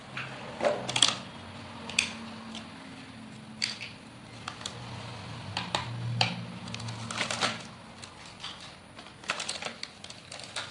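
Hard plastic toy dishes and pieces being handled and unpacked from a plastic carrying case, making irregular clicks and clacks, with some crinkling of plastic wrapping.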